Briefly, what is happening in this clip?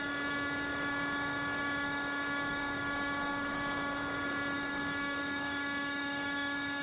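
Wind rushing over the onboard keychain camera of a Wing Wing Z-84 flying wing, with no motor tone.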